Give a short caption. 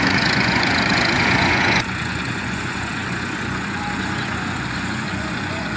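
Massey Ferguson tractor diesel engines running steadily as the tractors work muddy ground.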